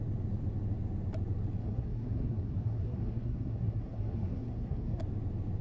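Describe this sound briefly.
Steady low hum of an idling engine.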